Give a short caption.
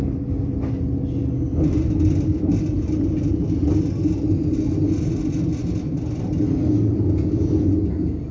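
Bombardier Flexity Outlook tram standing at a stop, its onboard equipment humming with a thin steady whine, while road traffic passes with engine tones that slowly rise and fall over a low rumble.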